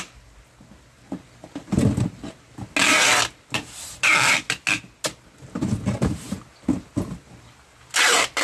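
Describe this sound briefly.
Packing tape being pulled off a roll in several short pulls to seal cardboard boxes. Between the pulls there are scuffs and rustles of cardboard being handled.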